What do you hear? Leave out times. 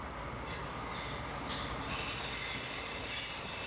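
DD16 diesel-hydraulic locomotive pulling in.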